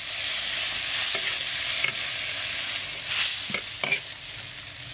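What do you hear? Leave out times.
Vegetables sizzling and hissing in a hot wok as sliced peppers, carrots and okra go in and are stir-fried. A metal utensil stirs, scrapes and knocks against the pan throughout.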